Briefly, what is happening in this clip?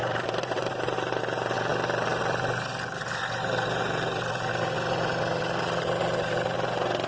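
Scroll saw running steadily, its No. 7 blade cutting the outer outline of a thick wooden bowl blank.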